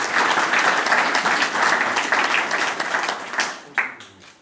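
Audience applauding, a dense patter of many hands clapping that thins out and stops after about four seconds with one last clap.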